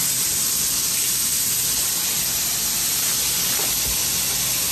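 Thinly sliced seasoned ribeye steaks sizzling steadily in a hot griddle pan as they brown, with a light click near the end.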